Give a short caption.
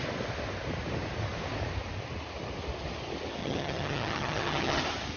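Surf breaking and washing on a sandy beach, with wind buffeting the microphone in a low rumble.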